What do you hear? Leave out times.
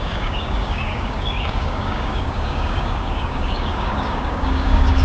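Birds chirping over a steady low rumble.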